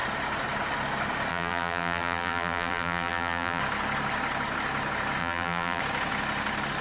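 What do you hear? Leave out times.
International 4800 dump truck's diesel engine running steadily while the dump body is worked.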